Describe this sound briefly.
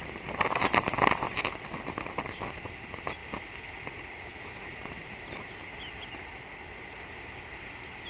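Wildlife chorus: a steady high drone of calling animals.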